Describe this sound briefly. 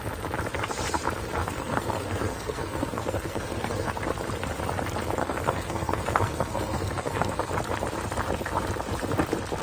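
A pot of beef short ribs simmering in broth, bubbling and popping steadily.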